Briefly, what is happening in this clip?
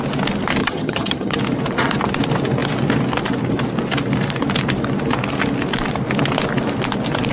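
Wood log fire crackling: irregular sharp snaps and pops over a steady low rush.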